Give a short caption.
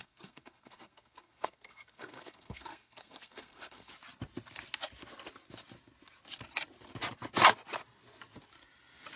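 Paperboard packaging being handled and opened: flaps lifted and box parts moved and set down on a wooden table, giving scrapes, rustles and small taps.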